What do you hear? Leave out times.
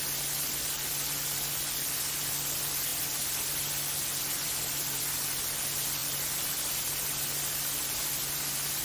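Steady static hiss with a low electrical hum underneath, unchanging throughout; no voices or other sounds stand out.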